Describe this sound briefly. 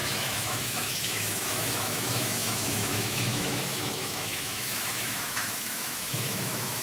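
Handheld shower head spraying steadily, water splashing onto a wet Rottweiler's coat and the stainless steel bathing tub.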